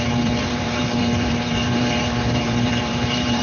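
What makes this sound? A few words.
room tone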